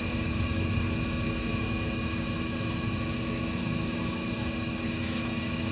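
Electric motor of a wheel-straightening machine running steadily, spinning a repaired alloy wheel on its shaft: an even hum with several fixed tones.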